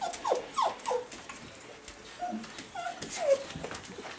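Wire fox terrier puppies whimpering and yipping: short high whines that fall in pitch, a quick cluster at the start and a few more about halfway through.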